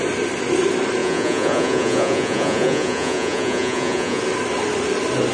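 A steady rushing noise without breaks, like a running appliance moving air.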